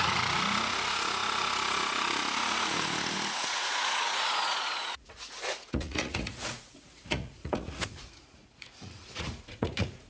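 Corded electric fiber-cement shear (snapper shear) running as it nibbles through HardieBacker cement board, a steady loud motor-and-cutting noise that stops abruptly about four and a half seconds in. Then come scattered knocks and thumps as the cut cement-board panel is handled and set against the wall framing.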